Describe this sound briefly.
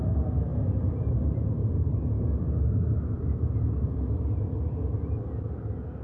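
Steady low rumble with faint tones above it that slowly rise and fall.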